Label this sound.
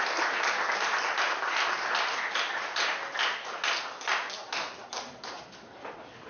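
applause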